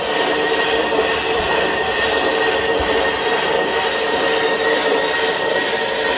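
Gauge 1 model electric locomotive (Kiss DB class E 52) running along the track: a steady whine from its drive over an even rolling noise of the wheels on the rails.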